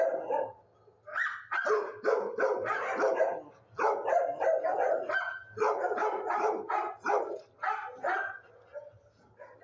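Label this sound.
dog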